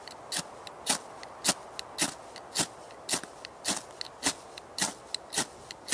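Metal scraper rasping along a magnesium fire-starter block in quick, even strokes, about two a second.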